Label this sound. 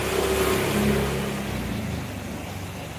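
vehicle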